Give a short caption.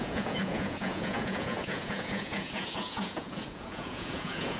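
GWR small prairie 2-6-2T steam locomotive 5542 pulling away, its exhaust chuffing at a slow, steady beat with short sharp clicks throughout.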